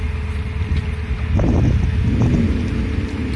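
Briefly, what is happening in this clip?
Narrowboat diesel engine running steadily under way, a continuous low rumble with a steady hum.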